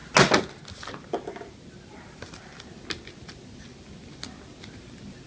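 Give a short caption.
Rapid light taps and clicks of a cork being batted about on a plastic tablecloth and small paws scrambling over papers, with some paper crinkling.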